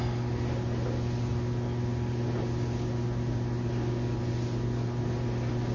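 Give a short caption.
A steady, low, even-pitched electrical hum.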